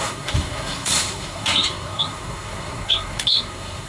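A hatching chick peeping from inside a pipped chicken egg: about five short, high peeps, each falling slightly, with a few sharp clicks between them, the loudest about a second in.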